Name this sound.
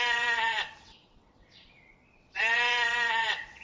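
goat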